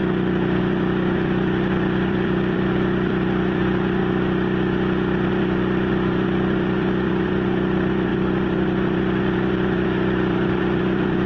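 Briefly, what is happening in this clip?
Motorcycle engine and exhaust running at a steady cruising speed, with wind rush over the microphone.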